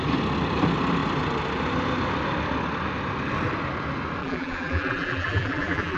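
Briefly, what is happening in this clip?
Diesel tractor engines running steadily: a Massey Ferguson 385 working its front-end loader in loose soil, with other tractors running alongside.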